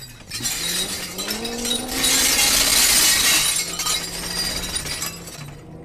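A Ford Excursion's engine revs up, its pitch rising, while loose glassware rattles in the cargo area. About one and a half seconds in comes a loud crash of glass smashing and shattering that lasts over a second. Then the engine settles to a steady run.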